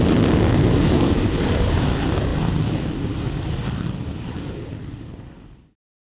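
Jet aircraft noise, loudest at the start and fading steadily until it stops just before the end.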